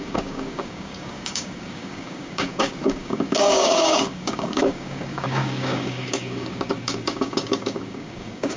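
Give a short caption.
A small hand tool scratching and scraping paint along the edge of a clear painted panel: irregular clicks and short scrapes.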